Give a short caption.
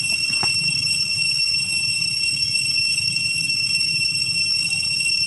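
Steady, shrill high-pitched drone of a cicada chorus.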